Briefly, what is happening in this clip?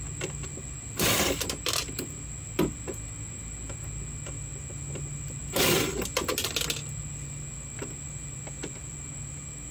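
Cordless drill run in two short bursts, backing screws out of a plastic Power Wheels ride-on car body, with sharp clicks and clinks between the bursts. A steady low hum runs underneath.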